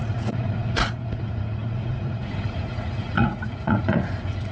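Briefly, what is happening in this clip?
Kitchen handling sounds over a steady low hum: plastic wrap crinkling and rustling as a bowl is wrapped.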